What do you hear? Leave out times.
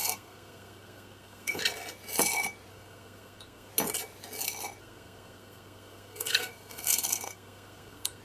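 Wooden spoon scooping sugar from a glass jar and tipping it into drinking glasses.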